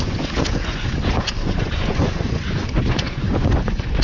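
Mountain bike riding fast down a dirt trail: wind rushing over the on-bike camera's microphone and a steady low rumble of tyres on dirt, with frequent sharp clicks and rattles from the bike over bumps.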